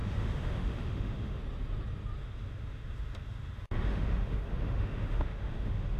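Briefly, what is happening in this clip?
Motor scooter riding along a road, its small engine running under steady wind and traffic noise, with the engine pitch rising and falling.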